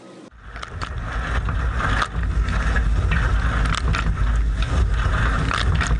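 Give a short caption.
Kenmore dishwasher in its wash cycle, heard from inside the tub: water jets spraying and splashing over a waterproof-cased camera, a loud low rumble with a dense crackle of drops striking the case, played at double speed.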